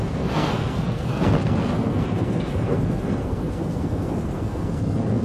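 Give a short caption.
Thunder rumbling almost without pause, with rain underneath.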